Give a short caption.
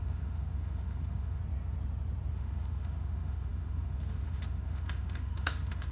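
Scattered plastic clicks and rattles from a Dyson V10 stick vacuum's clear bin as its red release lever and lid catch are pressed and worked by hand, the bin stuck shut and not opening.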